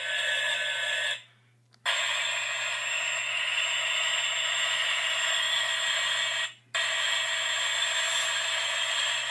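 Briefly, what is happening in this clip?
The soundtrack of a model railroad video played through a computer's small speakers, with no bass: a steady hissy running noise.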